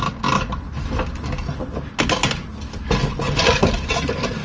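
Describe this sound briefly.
2003 Chevy Silverado fuel pump module being worked up out of the fuel tank: irregular knocks and rattles as the assembly is twisted through the opening, with fuel sloshing and dripping back into the tank.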